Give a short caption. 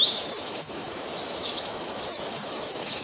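Small birds chirping.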